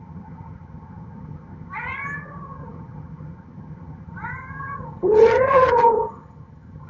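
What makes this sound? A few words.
cat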